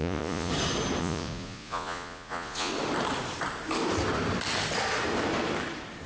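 Table tennis ball clicking back and forth off the paddles and the table during a rally.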